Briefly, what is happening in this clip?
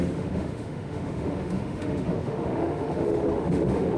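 MTR Kwun Tong line C-Train running: a steady low rumble of wheels on track with a few sharp clicks.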